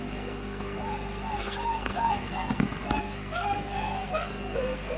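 White Swiss Shepherd puppies whimpering: a run of short, high whines starting about a second in, then a few longer whines that fall in pitch near the end. A few light knocks and a steady low hum sit underneath.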